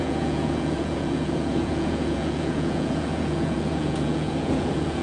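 Osaka Monorail rubber-tyred straddle-beam train running at speed, heard from inside the car: a steady drone of motors and tyres on the guideway, with a constant low hum underneath.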